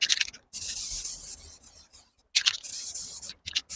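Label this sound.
spray can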